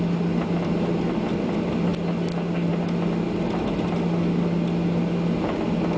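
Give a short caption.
Steady cabin noise of a Boeing 737-800 taxiing, heard from a window seat.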